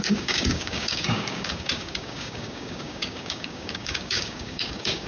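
Light plastic clicks and taps from a Sharp PC-1251 pocket computer's plastic case parts being handled and pressed together: about a dozen irregular, faint clicks, the loudest near the end.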